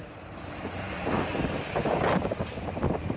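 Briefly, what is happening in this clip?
Diesel city bus passing close by: loud engine and road noise with a brief high whine.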